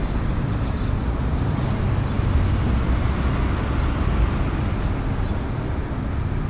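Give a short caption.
Motor vehicle running.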